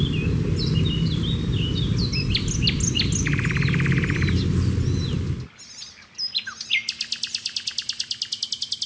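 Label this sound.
birds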